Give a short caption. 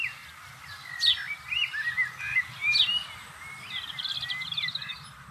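A songbird singing a varied run of quick whistles and chirps.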